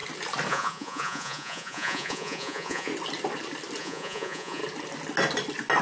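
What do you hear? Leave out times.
Kitchen tap running steadily into a pot of soapy water while dishes are rinsed under it.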